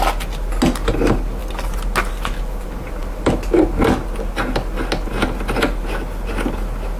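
Scattered small clicks and knocks of a GH5S camera being turned and screwed onto the threaded mount of an articulating camera arm, the loudest knocks coming about three and a half seconds in.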